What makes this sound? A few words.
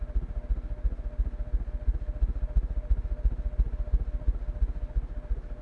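ceiling fan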